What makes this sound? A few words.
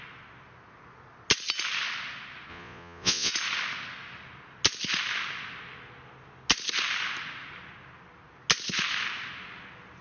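rifle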